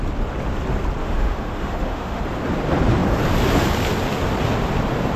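Waves breaking and washing over jetty boulders, with wind buffeting the microphone as a low rumble. A bigger wash swells up about three seconds in.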